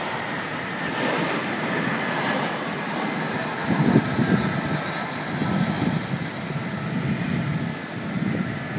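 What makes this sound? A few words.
jet engine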